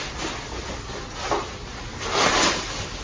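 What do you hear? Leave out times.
White foam packing wrap rustling in several swells as it is pulled off and handled around a plastic front splitter.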